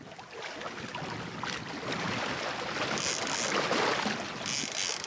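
Water rushing past a moving boat's hull. From about two and a half seconds in, a fishing reel's clicker ratchets in short, regular bursts as the trolling line pays out, quickening near the end.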